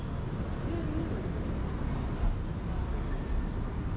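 Steady traffic noise from the road beside the building, a continuous low rumble. A brief faint voice about a second in.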